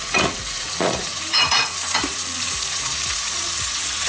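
Diced tomato, onion and garlic sizzling in hot oil in a nonstick wok while a spatula stirs them. A few sharp knocks and scrapes of the spatula against the pan come in the first two seconds, and the sizzle grows slightly louder toward the end.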